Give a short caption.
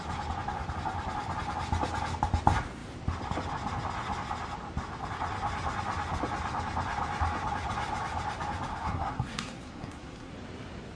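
Felt-tip marker scratching on paper in quick back-and-forth colouring strokes, in stretches broken by short pauses.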